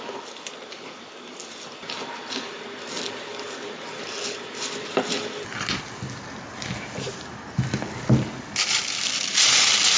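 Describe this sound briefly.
Cookie dough being worked in a glass mixing bowl.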